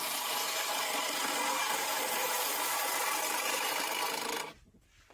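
Wood lathe turning a partly rotten wood blank, a hand-held gouge cutting into the spinning wood with a steady scraping hiss as shavings come off. The cutting cuts off suddenly about four and a half seconds in.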